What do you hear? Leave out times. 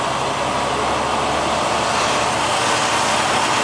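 Semi truck's diesel engine and road noise heard from inside the cab while driving. The engine note rises and falls several times as the truck changes speed.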